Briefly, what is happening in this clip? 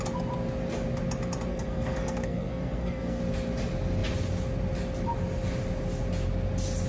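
Skill-game machine running its bonus spins.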